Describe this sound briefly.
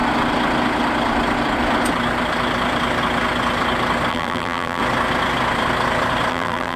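DAF XF95.480 truck's six-cylinder diesel engine idling steadily.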